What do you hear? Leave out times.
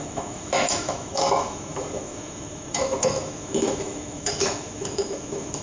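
Irregular metallic clicks, taps and clinks of a hex key and hands working bolts on a homemade five-cylinder radial engine during disassembly, with some sharper knocks now and then.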